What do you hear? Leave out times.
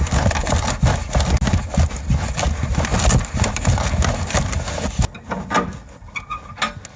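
Rapid, irregular knocks and thumps as the bait package is jostled while someone runs with it, heard from inside the box.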